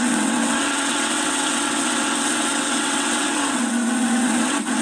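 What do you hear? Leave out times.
A multi-chime railroad steam whistle blowing a deep, steady chord in a run of long blasts broken by short gaps, with the hiss of escaping steam throughout.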